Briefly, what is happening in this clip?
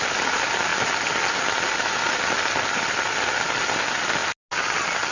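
Steady rain falling on garden foliage and ground, an even hiss.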